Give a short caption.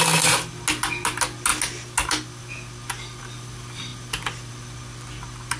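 Sharp EL-2901PIII printing calculator.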